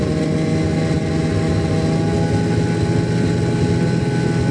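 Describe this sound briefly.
Snowmobile engine running steadily while riding across snow.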